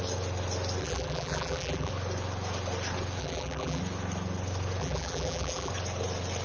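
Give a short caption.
Walk-behind gas lawn mower's small single-cylinder engine running steadily under mowing load, a constant low hum.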